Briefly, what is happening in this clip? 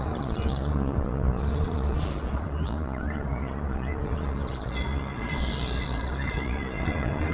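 Songbirds singing.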